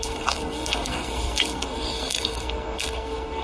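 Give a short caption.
Close-miked chewing of a double cheeseburger, with irregular wet mouth clicks and smacks. A faint steady hum runs underneath.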